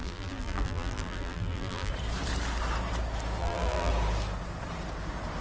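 Full-suspension mountain bike riding down a rough dirt trail: wind rumbles on the microphone over a steady hiss of tyres on dirt and rock. Short clicks and rattles come from the bike over the bumps throughout.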